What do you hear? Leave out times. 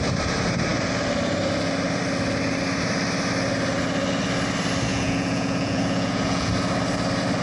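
Heavy water truck's diesel engine running steadily at raised revs while water jets hiss from its spray heads.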